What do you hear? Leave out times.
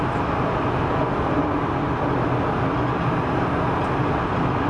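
Prague metro train running steadily between stations, heard from inside the car: a continuous rumble of wheels on rails with a faint steady hum and no change in speed.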